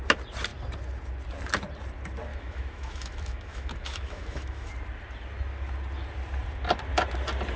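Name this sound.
wiring connectors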